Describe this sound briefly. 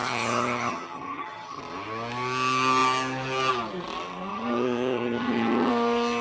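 RC model airplane engine idling with its propeller turning.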